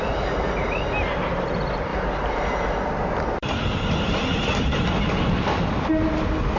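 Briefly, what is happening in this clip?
A train running through the station, heard as a steady rumble.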